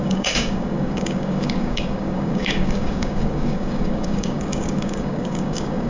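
A metal spudger prying and scraping at the internals of a Nokia N93 phone: a sharp click about half a second in, another near the middle, and a scattering of small ticks and scrapes.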